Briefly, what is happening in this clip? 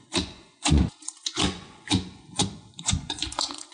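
Clear slime being squished, stretched and pressed by hand in a glass bowl.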